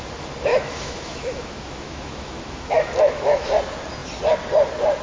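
A dog barking in short yaps, singly and then in quick runs of three or four.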